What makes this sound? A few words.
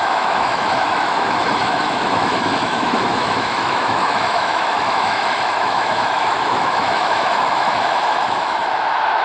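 passenger train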